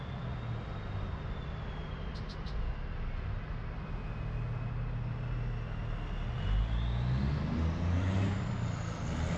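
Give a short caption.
Large truck engine running steadily.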